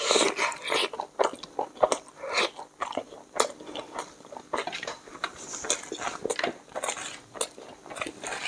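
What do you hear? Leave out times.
A person eating rice and chicken by hand and chewing with his mouth open, giving a dense, irregular run of short wet smacks and crunches.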